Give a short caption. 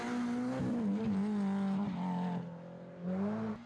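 Small rally hatchback engines, among them a Peugeot 106, driven hard on a gravel stage. The engine note climbs and drops sharply again and again as the driver works through the gears and lifts for corners, with bursts of tyre and gravel noise.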